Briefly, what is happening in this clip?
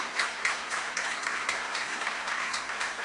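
Sustained applause from a large seated audience, many hands clapping steadily at an even level.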